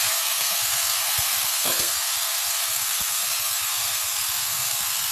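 Chopped tomatoes and browned onions frying in hot oil in a kadai: a steady, even sizzle just after the wet tomatoes hit the oil.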